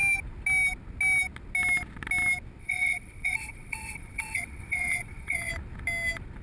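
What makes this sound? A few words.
variometer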